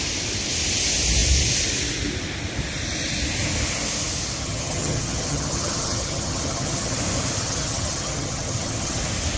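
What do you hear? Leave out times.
Water from an open dam floodgate rushing down a concrete spillway channel, a steady noise of white water and spray. Wind buffets the microphone unevenly.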